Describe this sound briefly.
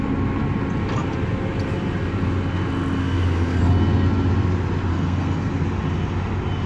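Caterpillar 320C tracked excavator's diesel engine running steadily as the machine travels on its steel tracks, with frequent sharp clanks and clicks from the track links and rollers.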